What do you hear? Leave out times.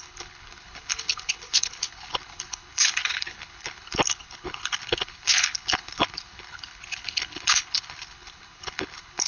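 Small scissors of a Victorinox Swiss Army knife snipping thin tin-can sheet metal: a run of sharp, irregular metallic snips and clicks.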